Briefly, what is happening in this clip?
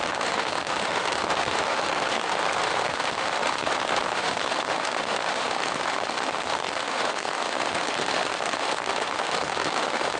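Steady rain pattering on a camping tarp overhead, a dense, even patter of drops.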